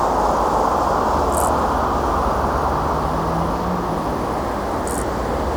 Berlin Wall of Sound, Wall Parts Cement Factory 080909
Teltow, Germany